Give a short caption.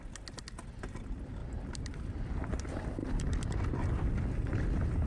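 Mountain bike riding a dirt trail: knobby tyres rolling over dirt and dry leaves.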